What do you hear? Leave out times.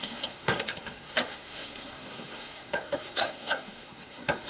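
Irregular clinks and clanks of rusty steel parts being handled: bars of a cassava slicer's frame and its perforated disc knocking and scraping against each other.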